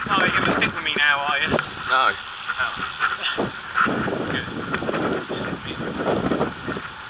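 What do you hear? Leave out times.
Indistinct voices calling out over wind and rolling noise from a moving road bicycle.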